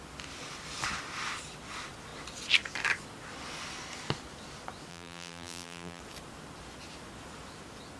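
Brief rustling and sliding of paper as a grid notebook is shifted on the desk, a few short rustles over about three seconds, then a single sharp click and a few faint ticks.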